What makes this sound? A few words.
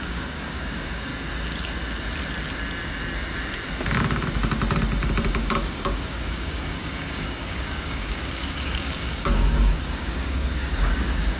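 watering can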